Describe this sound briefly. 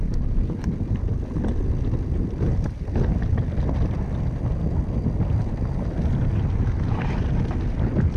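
Wind rushing over an action camera's microphone as a mountain bike rolls fast along a dirt trail, with tyre noise on the loose surface. A few knocks and rattles come from the bike over bumps.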